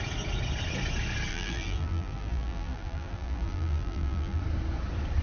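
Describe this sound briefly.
Low engine and road rumble inside the cabin of a Mahindra SUV driving slowly along a lane.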